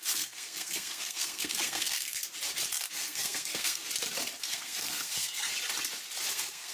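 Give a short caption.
Cardboard shipping box being torn open by hand: packing tape ripping and cardboard flaps scraping and crinkling in a continuous scratchy crackle, with small sharp clicks throughout.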